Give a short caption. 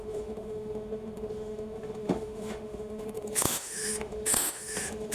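MIG welder laying short tack welds on steel bicycle sprockets and chain: runs of brief crackling bursts in quick succession, over a steady hum.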